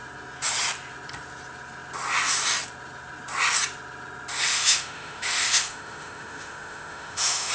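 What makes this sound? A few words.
airbrush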